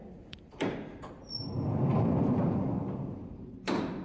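A sliding window panel being pushed up: a couple of light knocks and a brief squeak, a sliding rumble lasting about two seconds, then a sharp clack as it stops near the end.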